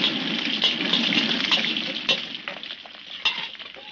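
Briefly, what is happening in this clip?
Fried rice sizzling in a hot wok, with a metal utensil clinking and scraping as it is stirred.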